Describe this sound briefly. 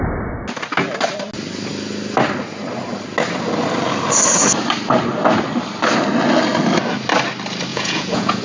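Skateboard wheels rolling on street asphalt, broken by a dozen or so sharp clacks of tail pops, landings and the board striking a wooden grind box.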